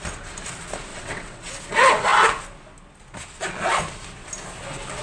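Zipper of a fabric insulated lunch bag being pulled shut, in two rasping pulls about a second and a half apart.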